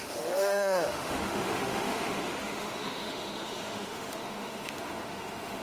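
A pickup truck driving hard through deep snow, its engine and churning tyres making a steady rushing noise that slowly fades as it pulls away. About half a second in, a person lets out one drawn-out 'whoa' that rises and falls in pitch.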